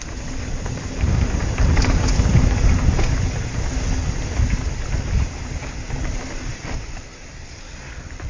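Wind buffeting a helmet-mounted microphone over the rumble of a Rocky Mountain Slayer mountain bike's tyres rolling down rocky sandstone trail, with scattered clicks and rattles from the bike over bumps. The rumble is heaviest in the middle and eases near the end.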